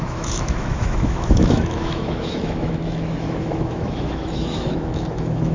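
Wind on the phone's microphone over the sound of water, with a boat motor running steadily from about a third of the way in, and one louder rustle or bump near the start.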